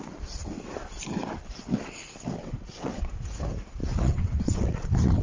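Footsteps crunching on packed snow at a walking pace, about two steps a second, with a low rumble on the microphone that grows louder in the second half.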